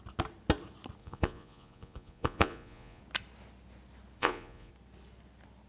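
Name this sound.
laptop keyboard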